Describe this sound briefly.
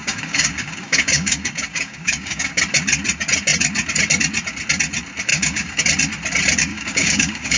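Z-37A Čmelák's nine-cylinder Walter M-462 radial engine starting.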